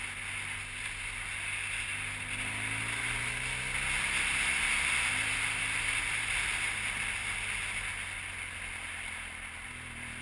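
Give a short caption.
BMW R1200GS boxer-twin engine running at road speed under a steady rush of wind.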